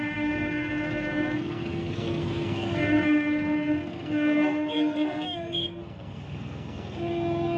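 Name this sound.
train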